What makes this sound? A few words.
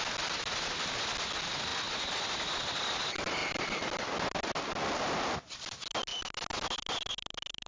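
firecracker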